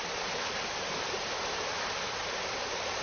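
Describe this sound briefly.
Forest stream of melted mountain snow, water running and rippling over its bed in a steady, even rush.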